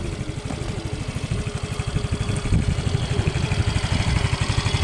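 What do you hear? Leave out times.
Motorcycle engine running with a fast, even low pulse, growing gradually louder.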